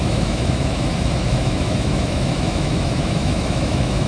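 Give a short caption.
Water pouring over a small canal weir into churning white water: a steady, unbroken rush, heaviest in the low end.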